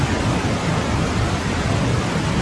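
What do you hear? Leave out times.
Forest stream flowing: a steady rushing of water with a strong low rumble.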